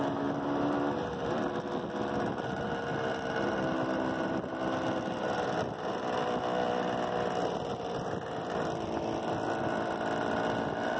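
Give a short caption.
Motorcycle engines running at close range on a group ride, their pitch repeatedly rising and dipping with the throttle.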